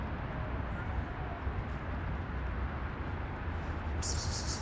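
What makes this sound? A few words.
animal call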